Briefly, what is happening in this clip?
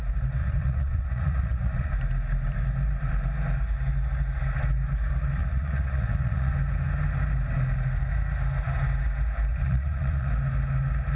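Sand rail dune buggy's engine running steadily as the buggy drives along, heard close up from a camera mounted on its frame.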